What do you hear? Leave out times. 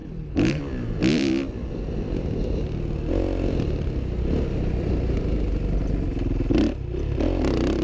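Dirt bike engine revving up and falling back again and again as it is ridden hard around a motocross track, with short knocks and rattles from the bike over bumps.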